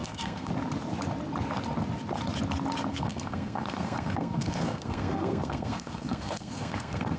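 Short, sharp clicks and scraping strokes of a curved hand sickle cutting and shaving something small held in the hand, over a crackling wood fire.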